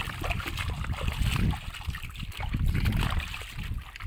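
River water splashing and trickling, a busy run of small irregular splashes over a low rumble, dying down near the end.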